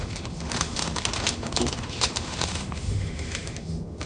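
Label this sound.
plastic packaging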